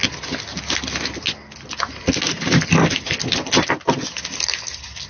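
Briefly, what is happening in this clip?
Clear plastic blister packaging crinkling and tearing as a set of clutch weights with springs is worked out of it by hand. Through it come irregular clicks and light jingling from the small metal weights and springs.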